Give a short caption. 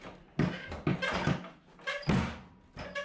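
KA-BAR tanto fighting knife with a 1095 Cro-Van steel blade stabbed over and over into a car door's sheet metal, and later into a wooden board.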